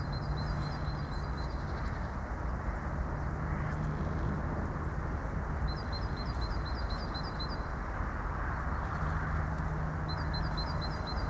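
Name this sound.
bird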